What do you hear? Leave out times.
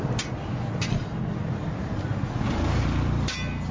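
A metal spatula knocking and scraping on a flat-top griddle as a toast sandwich is lifted off, a series of sharp clicks over a steady low hum.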